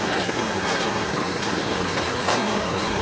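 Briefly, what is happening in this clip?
Komatsu rigid dump truck's diesel engine running steadily while its hydraulic hoist raises the dump body to tip the load.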